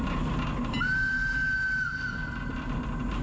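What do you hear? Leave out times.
Two blasts on the steam whistle of the 1890 Cockerill steam tram Lucie No. 8.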